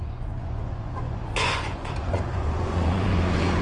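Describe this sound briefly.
Steady low hum of an idling pickup truck engine, with several sharp knocks and clatters as scrap (a cable bundle, PVC pipe, wooden boards) is dropped into the truck bed.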